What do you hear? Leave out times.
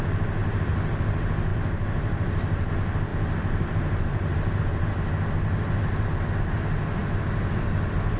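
Steady road and engine noise of a vehicle driving at speed, dominated by a constant low hum.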